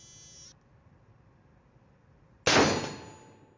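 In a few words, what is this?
rifle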